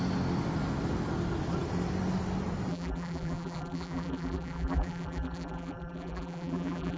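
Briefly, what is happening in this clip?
Road traffic on a wide street: cars and trucks passing with a steady rush of engines and tyres.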